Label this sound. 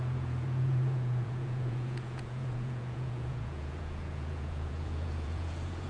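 hum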